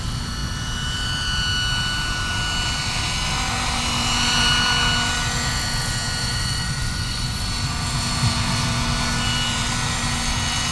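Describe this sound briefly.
Electric Minicopter Heli-Baby model helicopter, driven by a Plettenberg electric motor, flying: a steady high whine over a low rushing rotor noise, swelling louder several times as it passes close.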